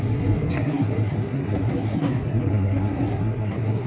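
A few faint taps and scrapes of a silicone spatula stirring glaze in a stainless steel saucepan, over a steady low hum.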